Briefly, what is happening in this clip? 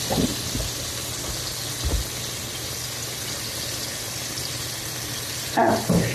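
Sliced mushrooms simmering in melted butter and the juice they have given off, a steady faint sizzle and bubbling in a stovetop pot.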